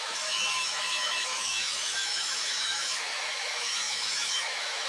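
Electric angle grinder with a flap disc grinding a steel machete blade: a steady grinding noise of abrasive on steel. The grind brightens and eases a little a few times as the disc is worked along the blade.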